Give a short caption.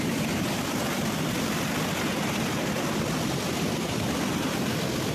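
Waterfall and stream water rushing steadily.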